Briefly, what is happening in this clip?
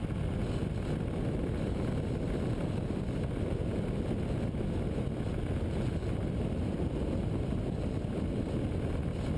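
Steady wind rush on the microphone of a camera riding on a motorcycle at road speed, mixed with the bike's engine and tyre noise.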